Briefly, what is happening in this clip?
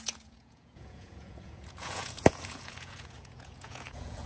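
Plastic toy cars and trucks cracking and snapping as a car tyre rolls over and crushes them, in several separate bursts of crackling. A low rumble of the tyre rolling on concrete runs between the bursts.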